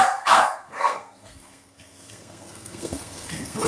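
Dog barking three times in quick succession, the barks about half a second apart, followed by quieter splashing of pool water.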